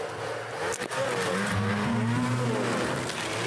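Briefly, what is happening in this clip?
Snowmobile engine revving.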